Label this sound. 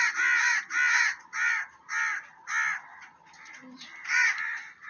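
animal call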